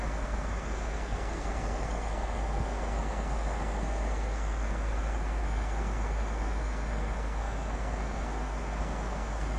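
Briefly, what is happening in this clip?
Steady cabin noise of a Boeing 767-300ER airliner at cruise: an even rush with a deep rumble underneath.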